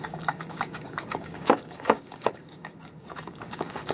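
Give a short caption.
Dog eating soft, wet food from a plastic bowl.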